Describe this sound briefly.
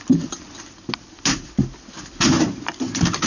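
Firefighter's metal gear clinking and rattling as he moves, with footsteps and scattered knocks.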